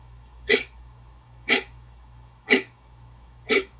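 Quartz wall clock ticking once a second: four sharp ticks over a faint, steady low hum.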